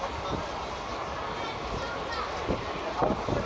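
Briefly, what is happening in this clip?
Passenger train running through a station, heard from on board.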